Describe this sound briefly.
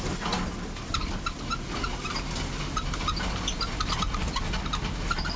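Land Rover engine running at low speed as the vehicle crawls over a rocky track, a steady low rumble with frequent clicks and knocks through it.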